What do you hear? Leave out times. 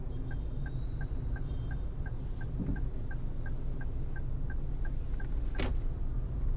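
Car driving in traffic: steady low road and engine rumble.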